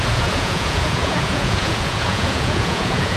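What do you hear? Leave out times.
Steady rush of water pouring from water-slide outlets into a splash pool.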